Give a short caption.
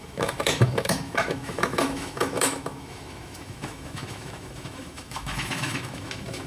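Degu rustling in shredded paper bedding in its nest box, with scattered sharp clicks and taps.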